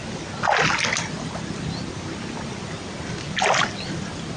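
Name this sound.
outdoor ambience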